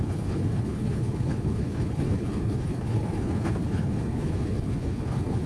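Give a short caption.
Steady low rumble of a Boeing 787-9's engines and airflow, heard from inside the passenger cabin, with a faint steady whine over it and a few light clicks.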